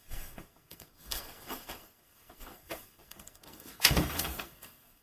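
Scattered rustles and small clicks of people moving about and handling the phone in a small room, with one louder knock-like rustle about four seconds in.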